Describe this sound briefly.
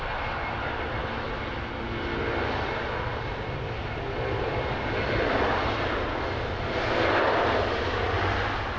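Jet engines of a Boeing 767 airliner running at takeoff power through the takeoff roll and climb-out.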